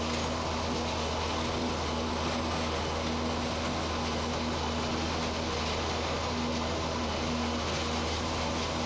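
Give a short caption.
Tractor and pull-type forage harvester running steadily under load while chopping corn for silage: a constant low engine and machine hum with steady tones above it.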